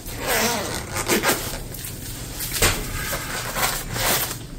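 Zipper on a soft telescope carry bag being pulled open in several short strokes.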